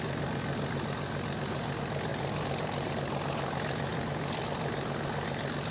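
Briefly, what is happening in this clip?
Class 37 locomotive's English Electric V12 diesel working under power, heard from beside the cab with wind rushing past.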